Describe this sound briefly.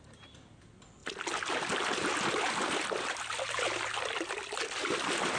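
Running water splashing and gushing over a plastic toy dump truck as it is rinsed and rubbed clean by hand.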